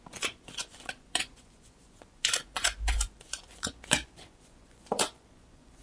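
Tarot cards being shuffled and handled: a run of short, irregular card flicks and slides, with a dull knock of the deck near the middle.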